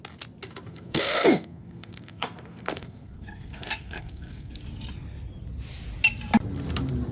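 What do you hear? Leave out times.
Pneumatic impact wrench in short bursts, about eight of them, loosening rusted bolts on an old Yanmar S13 CE single-cylinder diesel engine, some bursts winding down in pitch as they stop. Between them come small metallic clinks of tools, sockets and bolts.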